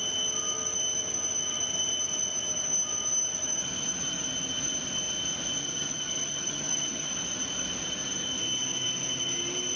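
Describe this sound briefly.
Steady jet turbine whine on an airport ramp: several high-pitched tones held over a constant rumble.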